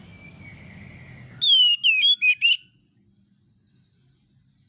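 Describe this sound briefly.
Oriental magpie-robin singing, a male in breeding condition.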